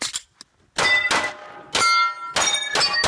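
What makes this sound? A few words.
gunshots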